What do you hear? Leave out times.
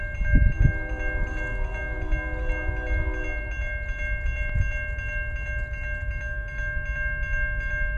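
Diesel locomotive horn on an approaching BNSF SD70MAC freight, sounding five blasts as it nears a grade crossing: long, long, long, short.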